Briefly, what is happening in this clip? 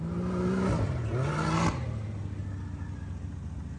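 Side-by-side UTV engine revving up and down in repeated surges as it slides through loose sand, with a steadier lower note in between.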